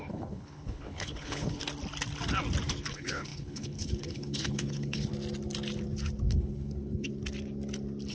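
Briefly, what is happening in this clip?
A pike splashing and sloshing in an ice-fishing hole while its line is handled.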